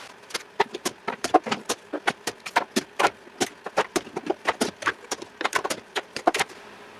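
One-handed bar clamps being released and taken off a wooden frame: a rapid, irregular string of sharp clicks and clacks, many to the second, starting about half a second in and stopping shortly before the end.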